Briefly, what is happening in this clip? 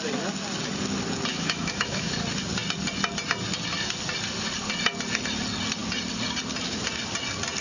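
Egg and chopped vegetables sizzling on a large flat iron griddle while metal spatulas scrape, stir and chop them, with frequent sharp clacks of the spatula edges on the iron.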